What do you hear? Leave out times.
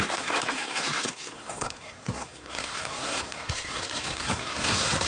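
Packaging crinkling and rustling as a cardboard parcel is unpacked: the box is handled and tipped, and white plastic packing and a bubble-wrapped item are pulled out.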